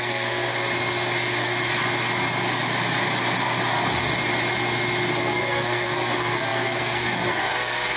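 Dog-wash station's hose blow dryer running steadily, blowing water out of a wet dog's coat, a constant hum under a rush of air.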